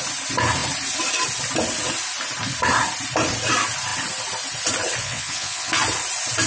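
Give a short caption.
Chopped bottle gourd sizzling as it fries in a pressure cooker, stirred with a metal ladle that clicks and scrapes against the pot now and then.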